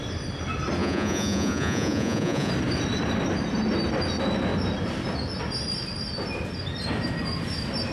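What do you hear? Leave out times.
Freight train of tank wagons rolling past at a level crossing, the rumble of wheels on rail swelling each time a bogie passes. High, wavering wheel squeal rides over it throughout.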